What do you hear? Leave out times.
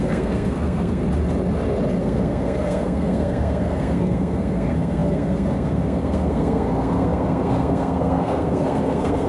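Inside a Czech Railways class 814.2 RegioNova two-car diesel railcar under way: the steady drone of the diesel engine and running gear.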